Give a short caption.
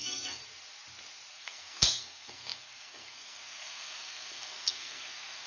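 Grated pointed gourd sizzling steadily in hot ghee in a frying pan.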